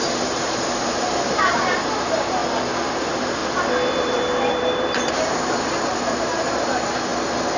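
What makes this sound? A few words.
air brake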